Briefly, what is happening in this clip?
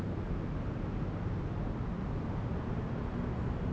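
Steady city street traffic noise.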